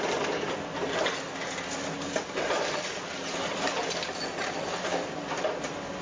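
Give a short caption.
Cat 320D demolition excavator's long-reach crusher jaw breaking up reinforced concrete: continual crunching and crackling with many sharp knocks of rubble falling, over the steady hum of the running diesel engine.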